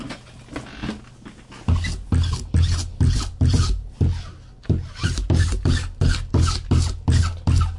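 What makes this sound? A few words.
lint roller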